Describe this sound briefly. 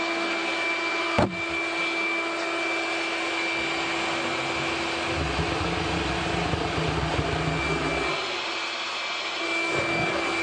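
An electric blower runs steadily with a motor whine, forcing air into a homemade propane pulsejet.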